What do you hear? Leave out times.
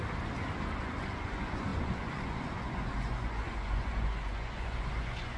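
Steady rush of flowing creek water, with a low rumble underneath and a couple of faint small splashes.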